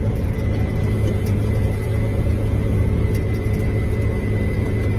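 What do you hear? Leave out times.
Combine harvester running steadily, heard from inside its cab: a constant low drone with a thin steady high whine above it and scattered light ticks.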